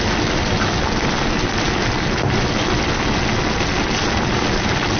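Noodles and vegetables sizzling in a frying pan: a steady even hiss, with two short clicks about two and a half and four seconds in.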